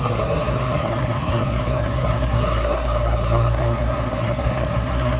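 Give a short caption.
JCB 3DX backhoe loader's diesel engine running steadily while the backhoe arm digs.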